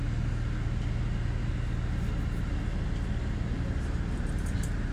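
Steady low drone of a LiAZ 5292.67 city bus's compressed-natural-gas YaMZ-53624-40 engine, heard inside the passenger cabin with an even rumble of cabin noise.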